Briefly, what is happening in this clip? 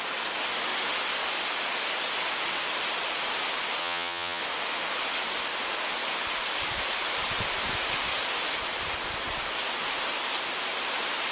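Steady heavy rain falling on broad tropical leaves and garden plants, a dense even hiss of drops.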